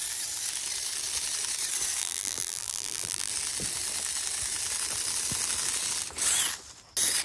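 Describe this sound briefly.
Radio-controlled scale truck driving.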